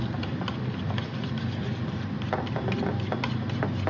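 Steel spoon stirring a thick yogurt marinade in a stainless steel bowl, clicking and scraping irregularly against the metal, over a steady low hum.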